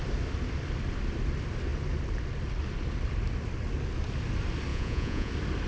late aftrenoon sea, Novigrad - while reading, silently
Novigrad, Croatia, 16 July 2014